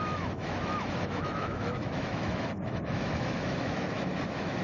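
Surf breaking and washing around people wading in the shallows, with wind buffeting the microphone. A few short, high children's cries in the first two seconds.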